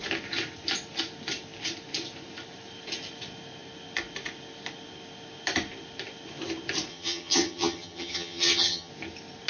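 Irregular light clicks and taps of a small precision screwdriver and loose parts against the plastic case and circuit board of a handheld PDA as its last few screws are taken out, with a louder clatter near the end.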